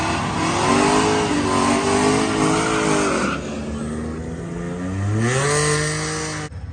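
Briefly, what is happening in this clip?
Drag car engines at full throttle: first revving hard up and down on the line.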